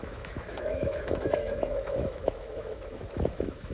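Irregular hollow wooden knocks and clatter over a steady hum, heard from inside a car as its tyres roll onto the plank deck of a wooden covered bridge.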